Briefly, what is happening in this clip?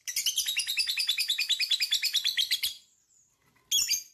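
Lovebird giving its 'ngekek'.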